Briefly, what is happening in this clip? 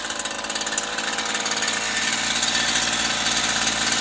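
Stihl HS 46 two-stroke petrol hedge trimmer running at high revs while trimming a hedge.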